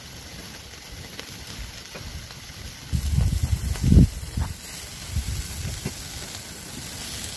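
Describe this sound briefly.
Meat sizzling on a hot charcoal grill, with a steady hiss. A few short, louder low rumbles break in now and then.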